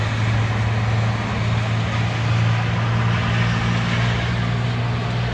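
Steady hiss of a heavy wet-snow storm with a steady low hum underneath.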